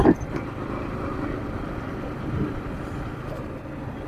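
Yamaha MT-15's 155 cc liquid-cooled engine running steadily as the motorcycle rides along in third gear, mixed with wind and road noise.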